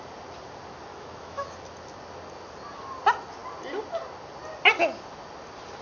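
A young white dog giving a few short, sharp yips and barks, with a whiny fall in pitch on some, bunched in the second half with the loudest a little past three and just before five seconds in.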